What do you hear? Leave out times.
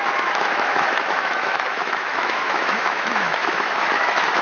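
A large theatre audience, together with the cast on stage, applauding: dense, steady clapping.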